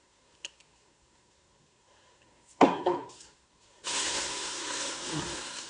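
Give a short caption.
A few scattered knocks and thuds with quiet gaps between them.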